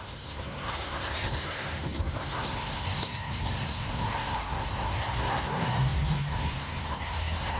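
Steady, loud hiss of a pressurised hose nozzle spraying into an aluminium intake manifold section to clean out carbon deposits. It cuts off suddenly near the end.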